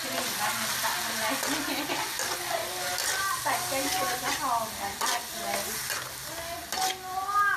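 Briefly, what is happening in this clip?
Beef stir-frying in a steel wok: steady sizzling.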